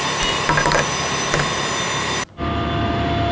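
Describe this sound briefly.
Steady engine noise from military machinery.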